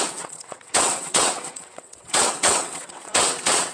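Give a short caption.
Handgun firing rapid strings of shots, many in quick pairs, with short pauses between groups as the shooter moves to new targets.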